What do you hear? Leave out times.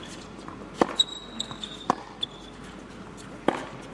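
Tennis ball bouncing and being struck on an indoor hard court.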